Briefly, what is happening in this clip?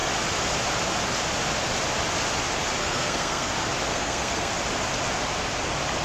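Heavy rain pouring down steadily, an even dense hiss, with water running off.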